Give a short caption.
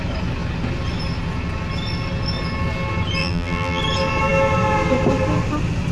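Steady low engine and road rumble from a slow-moving vehicle in street traffic.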